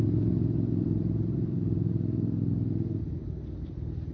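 A motor running steadily with a low, even hum, easing off a little about three seconds in.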